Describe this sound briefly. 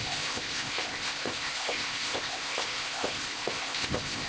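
Steady heavy rain falling during a thunderstorm, a continuous hiss and patter.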